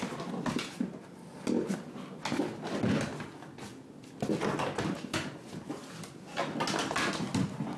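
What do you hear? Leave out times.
A dog playing with a ball on a hardwood floor: irregular knocks and scuffles of the ball and the dog's claws on the wood, with a few short dog noises among them.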